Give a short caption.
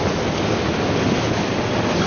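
Wind buffeting the microphone over rushing spray and wake water from a speedboat under way.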